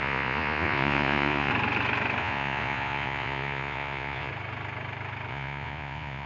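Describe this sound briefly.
New Holland tractor's diesel engine running steadily as it pulls a spring-tine cultivator through the field, growing fainter as the tractor moves away.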